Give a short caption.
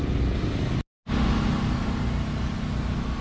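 Dirt-track modified race car's engine idling with a steady low rumble.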